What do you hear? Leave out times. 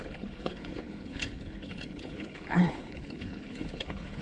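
Vintage bicycle ridden over a rough trail: a continuous rattle and rumble of tyres and frame.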